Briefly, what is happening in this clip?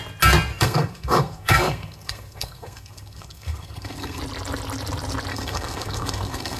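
A slotted metal spatula stirring a thick lamb curry in a wok, knocking and scraping against the pan in scattered clacks.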